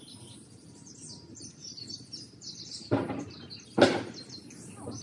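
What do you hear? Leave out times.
Small birds chirping.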